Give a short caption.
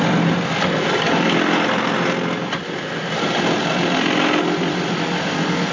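Benchtop pillar drill running, its stepped drill bit cutting holes through the thin steel wall of a beer can, with a steady motor hum under scraping and grinding.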